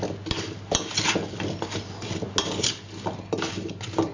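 A spoon scraping and clinking against a stainless steel mixing bowl as cubed raw potatoes are tossed with spices, in many irregular knocks and scrapes.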